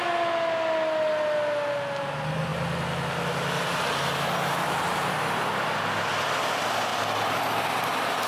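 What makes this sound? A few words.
siren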